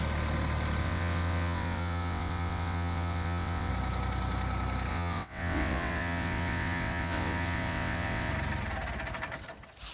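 Kubota compact tractor's diesel engine running steadily. Its pitch steps down about one and a half seconds in, and there is a brief break about halfway. The engine dies away shortly before the end, with a single sharp click near the middle.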